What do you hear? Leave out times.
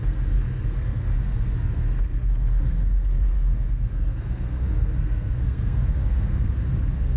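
Steady low rumble of a car driving along a busy road, heard from inside the cabin.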